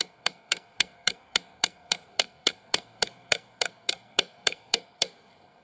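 Claw hammer driving the nail of a plastic nail-on electric-fence insulator into a tree trunk: quick, even blows at about four a second that stop about five seconds in.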